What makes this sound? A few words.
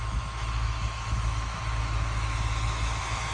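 tractor engine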